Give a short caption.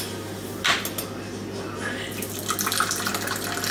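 Four sharp clinks.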